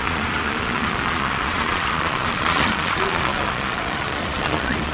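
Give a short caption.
Steady motor-vehicle noise: a low engine rumble with a hiss over it and a few faint knocks.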